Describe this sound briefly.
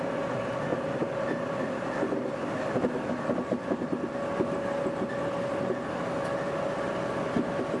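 2TE116 diesel locomotive section rolling slowly past and away, its 16-cylinder turbocharged diesel engine running with a steady whine over a low rumble.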